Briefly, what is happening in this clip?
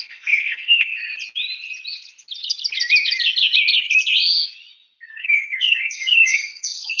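Recorded dawn chorus of songbirds.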